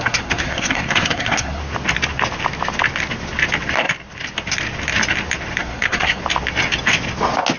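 Light metallic clicking and jingling of bicycle spokes and the valve stem's lock nut and washer being handled and unscrewed at the rim, with one sharper click about three and a half seconds in.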